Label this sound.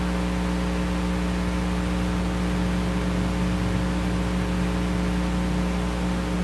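electrical hum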